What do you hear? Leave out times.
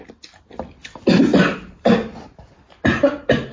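A man coughing hard in repeated fits, about seven loud coughs mostly in pairs, choking on very spicy instant noodles. Quiet eating sounds come before the first cough.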